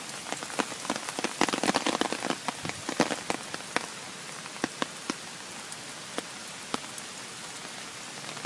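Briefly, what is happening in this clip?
Heavy rain pouring down onto a garden's ground, path and puddles.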